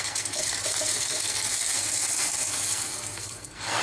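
Whole roasted coffee beans poured from a paper bag into a glass French press carafe: a steady rattling pour that stops suddenly just before the end.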